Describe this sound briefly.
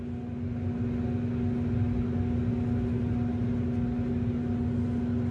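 Fume cupboard extraction fan running with a steady hum and a low rumble.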